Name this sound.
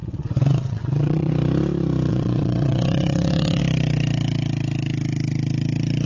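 motorcycle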